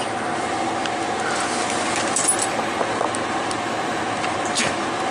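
A few faint small clicks and light taps from two cats moving about, a short cluster about two seconds in and another near the end, over quiet room tone with a faint steady hum.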